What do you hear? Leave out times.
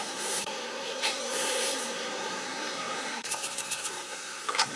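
Wood chisel being tapped into a hardwood joint: quick clusters of sharp clicking knocks as the blade is driven and chips break away, over a steady background hum.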